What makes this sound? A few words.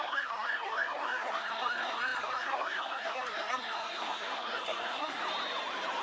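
siren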